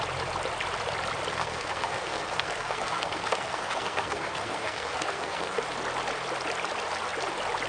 中路坑溪, 桃米里 - Stream sound
The sound of water streams
Zoom H2n MS+XY